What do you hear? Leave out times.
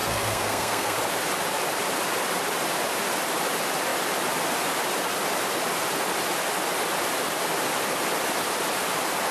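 A reservoir's overflow waterfall, swollen with snowmelt, rushing steadily down a cascade of rocky steps.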